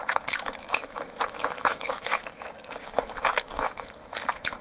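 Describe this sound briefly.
Close-miked eating sounds of a person chewing and slurping noodles: a dense, continuous run of wet mouth clicks, smacks and crisp bites.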